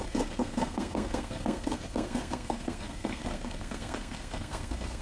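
Light, irregular clicking taps, a few a second, from a metal teaspoon being tapped to sprinkle fine model-railroad ballast onto the track shoulder. The taps thin out after about three seconds.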